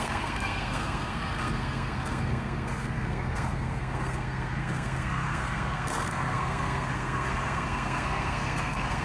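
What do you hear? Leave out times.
Heavy-truck diesel engine, the PACCAR MX-13 of a 2018 Kenworth T680, idling steadily.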